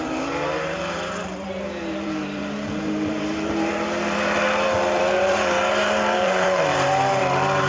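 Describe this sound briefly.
Mud drag vehicle's engine revving.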